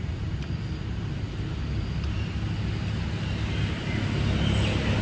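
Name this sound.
engine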